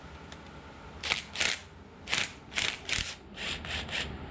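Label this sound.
ratchet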